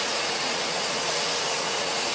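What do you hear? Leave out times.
Steady, loud whooshing machine noise with a constant hum, unchanging throughout.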